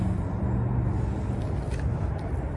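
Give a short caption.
Steady low outdoor background rumble.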